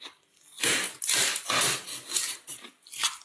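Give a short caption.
Thick freezer frost being scraped and broken up with a small tool.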